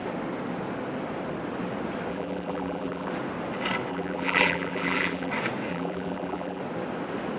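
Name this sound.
woodworking tools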